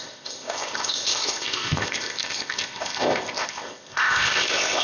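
Engine oil dribbling and splashing into a drain pan as the oil filter comes off, with a few clicks early on. A louder, steadier pour starts suddenly near the end.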